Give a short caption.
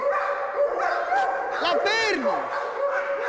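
Many dogs barking and yelping over one another without a break, with whining cries that glide up and down in pitch.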